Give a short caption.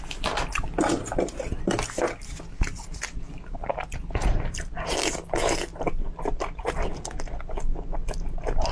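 Close-miked eating: biting and chewing braised pork belly, a run of irregular clicks and short crunchy bursts throughout.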